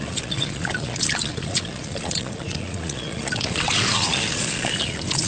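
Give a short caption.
Water sloshing and splashing.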